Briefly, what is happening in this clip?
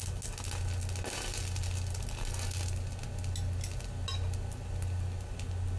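Rice balls frying in an electric skillet: a faint, steady sizzle with scattered fine crackles.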